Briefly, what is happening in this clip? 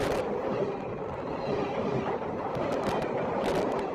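BNSF freight cars rolling directly over the microphone: a loud, continuous rumble of wheels and undercarriage on the rails, broken by sharp clacks as wheels pass.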